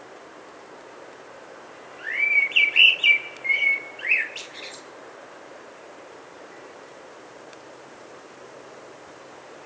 Birds, Hebrew University, Mount Scopus.
25 March 2019, 15:30